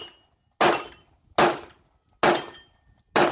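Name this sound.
pistol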